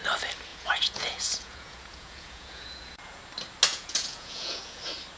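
A person whispering in short breathy phrases, then two sharp clicks about three and a half seconds in, followed by a little more soft breathy sound.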